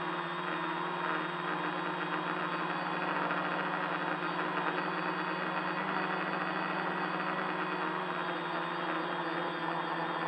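Tricopter's three electric motors and propellers running steadily in flight, heard close up from a camera mounted on the craft: an even drone with a steady pitch.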